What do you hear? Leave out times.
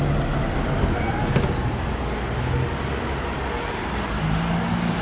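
Road traffic noise on a city street.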